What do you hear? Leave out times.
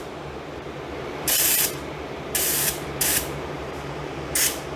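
Gravity-feed paint spray gun at about 35 PSI spraying sealer in short trigger pulls of hissing air, about eight brief bursts.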